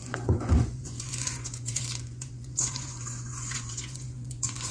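Silicone spatula folding candy-coated chocolates into thick cookie-dough-like batter in a stainless steel mixing bowl: soft scraping and squishing, with a couple of knocks against the bowl about half a second in.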